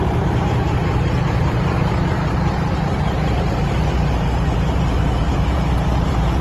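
12.7-litre Detroit Diesel inline-six, freshly overhauled, idling steadily in a Peterbilt 389 truck, a low even rumble.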